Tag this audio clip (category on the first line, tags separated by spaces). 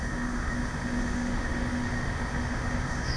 Soundscapes > Nature
artistic-intervention soundscape modified-soundscape alice-holt-forest data-to-sound Dendrophone phenological-recording raspberry-pi nature field-recording weather-data sound-installation natural-soundscape